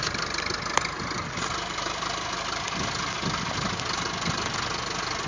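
Farm tractor's diesel engine running steadily close by while its front loader sets a stretch-wrapped bale onto a trailer, with a sharp click about a second in.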